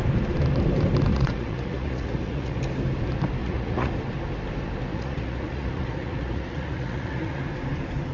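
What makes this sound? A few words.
car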